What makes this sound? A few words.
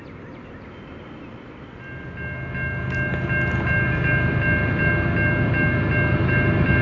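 train horn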